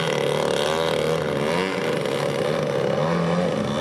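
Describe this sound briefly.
Petrol engine and propeller of a large radio-controlled Extra 300 LX aerobatic plane in 3D flight. The pitch rises and falls rapidly as the throttle is worked in a hover.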